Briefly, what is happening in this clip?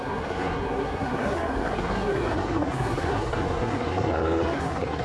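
Sikorsky CH-148 Cyclone military helicopter flying a low display pass, its four-blade main rotor beating steadily over the noise of its twin turboshaft engines.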